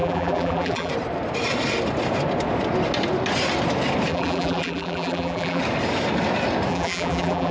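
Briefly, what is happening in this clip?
Irregular scraping and rubbing strokes with sharp clicks and knocks, from hand work at a zero-turn mower's cutting deck and blades.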